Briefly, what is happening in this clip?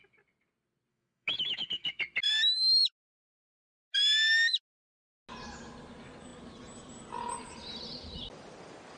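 A run of separate wild animal and bird calls, one after another.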